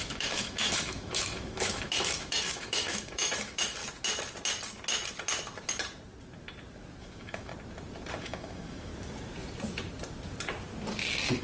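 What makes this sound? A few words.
ratchet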